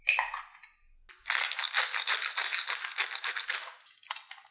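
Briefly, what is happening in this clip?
Close-up kitchen handling sounds while eggs and cheese go onto a tortilla pizza.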